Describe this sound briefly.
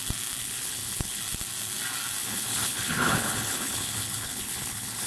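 Robotic MIG welding arc on a steel pipe joint.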